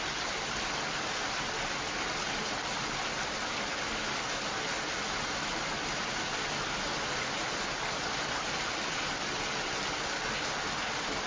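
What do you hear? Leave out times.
Heavy rain falling, a steady even hiss with no let-up.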